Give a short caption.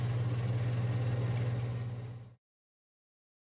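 Water running down a stainless steel sink drain over a low steady hum, with a few sharp drips.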